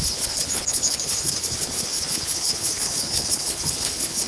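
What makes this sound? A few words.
insect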